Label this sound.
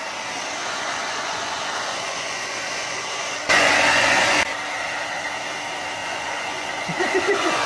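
hair dryer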